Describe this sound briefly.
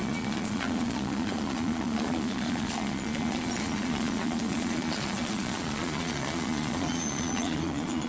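A McNeilus rear-loading garbage truck running with its hydraulic packer working.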